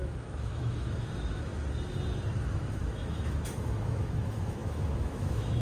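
Steady rumble of road traffic with indistinct voices in the background, and one brief click about three and a half seconds in.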